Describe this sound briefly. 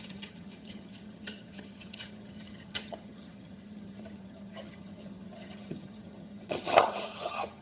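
Chef's knife cutting a green apple on a bamboo cutting board.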